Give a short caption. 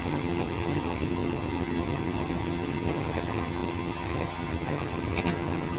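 Passenger train running on the track, heard from its last carriage: a steady rumble of the wheels on the rails.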